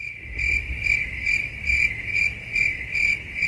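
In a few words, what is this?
cricket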